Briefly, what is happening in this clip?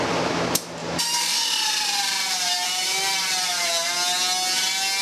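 A 5-inch disc sander with a 40-grit disc sanding a fiberglass boat seat base.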